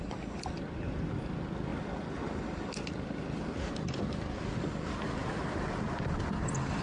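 Steady wind and water noise on a fishing kayak at sea, with a few light clicks and, near the end, several knocks and low thumps of the angler handling gear close to the microphone.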